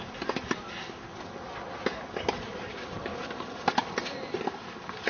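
Tennis balls struck by rackets in a clay-court rally: sharp pops at irregular intervals, roughly one every second or less, some fainter than others.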